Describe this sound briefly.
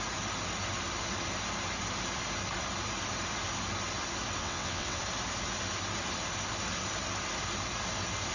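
A fan running steadily, an even hiss with no change in pitch.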